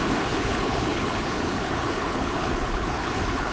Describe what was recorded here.
Sound of the waves, On the beach, Zoom H2n MS+XY